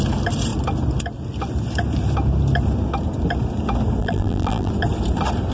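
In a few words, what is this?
turn signal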